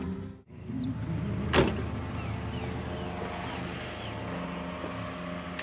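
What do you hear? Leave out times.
Car driving slowly on a dirt road: a steady engine and road rumble, with a few sharp knocks and rattles from the bumpy track.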